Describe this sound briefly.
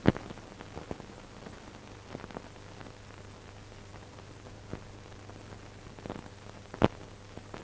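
Steady hiss with a low hum underneath and irregular sharp clicks and pops: the surface noise of an old film or tape transfer with no soundtrack of its own.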